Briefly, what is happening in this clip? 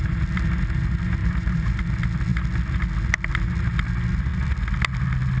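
Steady wind rumble on the microphone of a camera moving fast down a packed snow trail behind a sled, with scattered small clicks and knocks from the ride.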